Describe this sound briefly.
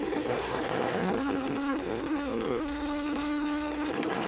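Ducati 1000DS air-cooled V-twin race bike heard onboard at full throttle.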